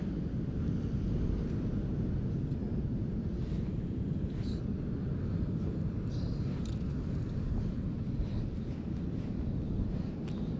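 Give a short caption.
Steady, gusting wind rumble on the microphone.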